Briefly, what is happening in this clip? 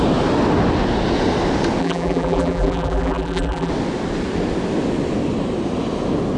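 Wind blowing across the microphone over steady breaking surf.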